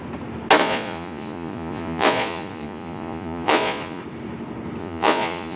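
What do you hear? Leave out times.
A concrete mixer's hoist engine running steadily.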